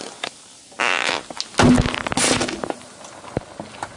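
Car tyre crushing a drink can on an inflatable ring. A hiss of liquid spraying from the burst can, then a sharp crunch just under two seconds in, followed by a low, fart-like rasp as air is squeezed out of the flattened ring.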